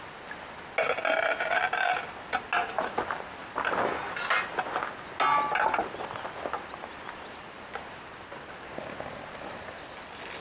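Metal foundry crucible and its hooked lifting bar clanking and clinking as the crucible is lowered into its steel holder. A run of sharp metallic knocks with short rings fills the first six seconds, with the loudest clank about five and a half seconds in.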